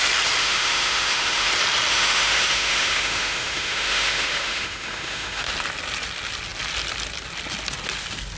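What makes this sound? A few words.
pouring beads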